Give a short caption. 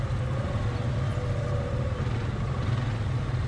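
Tour ATV's engine running steadily under way, a low rumble with a faint whine that drifts up and down a little.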